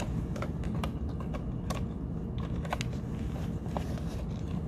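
Light, irregular clicks and taps of an M50 protective mask's rubber and plastic parts being handled and turned over, over a steady low room hum.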